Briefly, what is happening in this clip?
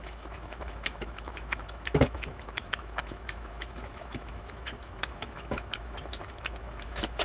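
Eating sounds of rice and mutton curry eaten by hand off a steel plate: scattered wet clicks and smacks of fingers squeezing and mixing the rice and gravy, with chewing.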